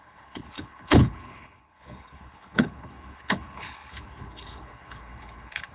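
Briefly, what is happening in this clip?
Knocks and clicks of a car's doors and trim being handled.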